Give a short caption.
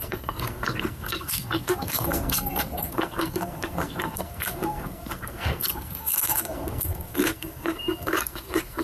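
Close-up chewing and crunching of fried dynamite lumpia, a chili pepper wrapped in a crisp spring-roll wrapper, with a steady run of sharp crunches.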